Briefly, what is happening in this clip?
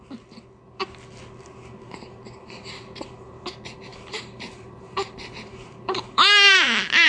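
A 24-day-old newborn crying from hunger.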